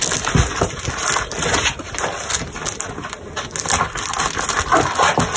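Diamond painting canvas and its plastic cover film crinkling and rustling in short, irregular crackles as the canvas is rolled back the other way to make it lie flat.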